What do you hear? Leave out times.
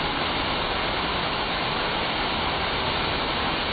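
Pressure washer wand spraying a high-pressure water jet, a steady loud hiss, blasting grease out of a metal mesh stove hood filter.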